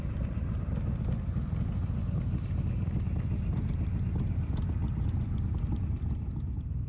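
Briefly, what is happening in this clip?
Backdraft Racing Cobra's 427 V8 with eight-stack injection idling steadily.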